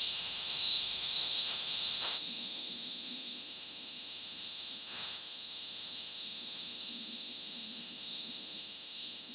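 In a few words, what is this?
insects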